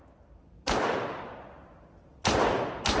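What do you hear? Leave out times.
AR-style rifle fired in an indoor range lane.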